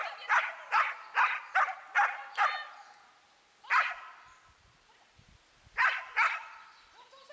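A dog barking: a quick run of about seven sharp barks, about two a second, then a single bark, and two more in quick succession about two-thirds of the way through.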